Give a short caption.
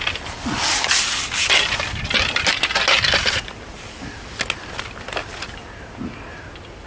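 Handling noises from a landing net and fishing tackle as a netted fish is dealt with.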